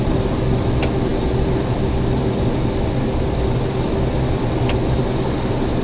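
Steady drone of a semi truck's diesel engine and tyres, heard from inside the cab while cruising on the highway. Two faint clicks, one about half a second in and one near the end.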